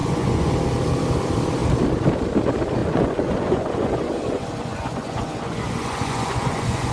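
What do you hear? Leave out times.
Motorboat engine running steadily at towing speed, with the rush of its churning wake and wind on the microphone.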